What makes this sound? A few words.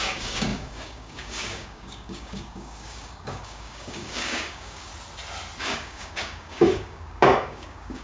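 hand plane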